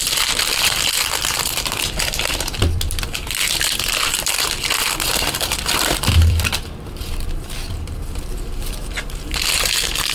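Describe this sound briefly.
Foil trading-card pack wrappers crinkling and tearing as they are opened, with the cards handled and shuffled, in irregular bursts.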